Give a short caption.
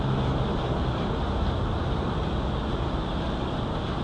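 Steady low rumble and hiss of background noise with a faint low hum, unchanging.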